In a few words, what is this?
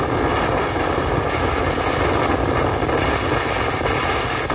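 firework fountain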